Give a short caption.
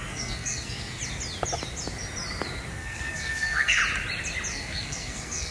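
Dawn chorus of small forest birds: rapid high chirps and trills from several birds throughout.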